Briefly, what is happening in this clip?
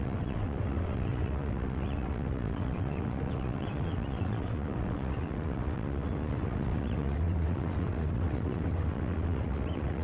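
Outdoor city ambience: a steady rumble of distant traffic with small birds chirping over it.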